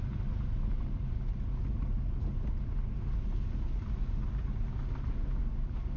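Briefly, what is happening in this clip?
Car driving slowly over a rough, patched road: a steady low rumble of engine and tyres.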